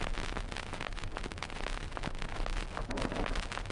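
Crackle and irregular clicks of surface noise from a 12-inch acetate 78 rpm disc, over a steady low hum.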